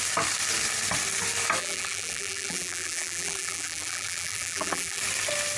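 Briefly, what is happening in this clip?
Chunks of cooked chicken coated in tomato puree and chilli paste frying in a little olive oil in a non-stick pan, a steady sizzle. A wooden spoon stirs them round, with a few sharp knocks of the spoon against the pan.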